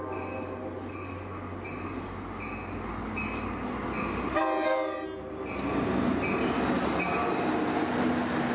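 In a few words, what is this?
train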